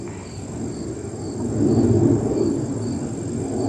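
Insects trilling steadily in the background, a thin high tone with faint regular pulses. Over it a low rustling noise swells about two seconds in and then eases.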